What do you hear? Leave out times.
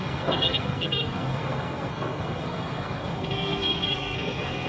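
Road traffic with vehicle horns honking.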